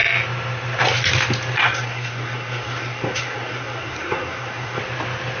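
The end of the recorded 'Cheers!' from a novelty talking button at the very start. Then a few light clicks and taps, mostly between a half and one and a half seconds in, as a Pomeranian steps about on a wooden floor, followed by quiet room tone.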